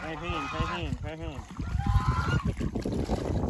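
Distant shouting voices, then water splashing and sloshing as people wade through a muddy reservoir dragging a fishing net.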